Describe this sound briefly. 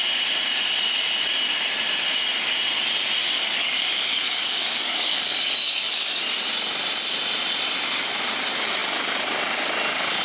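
Airbus H135 twin-turbine helicopter running on the pad with its rotor turning: a steady high turbine whine over the rotor's noise.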